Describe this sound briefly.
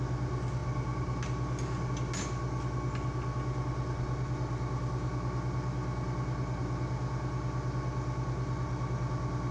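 Steady low hum of a small electric motor or fan running on the repair bench.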